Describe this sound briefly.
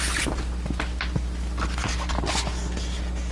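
Paper booklet pages being handled and turned.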